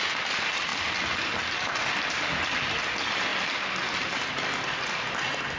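Spectators clapping steadily, a dense even patter of many hands applauding.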